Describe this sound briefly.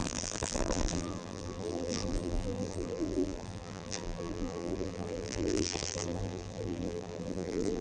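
Domestic pigeons cooing: many overlapping low, wavering coos from a loft full of birds.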